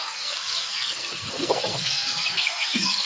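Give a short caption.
Baby macaque crying in a string of short, high-pitched squealing cries, repeated throughout, the distress of a baby turned away from nursing by its mother.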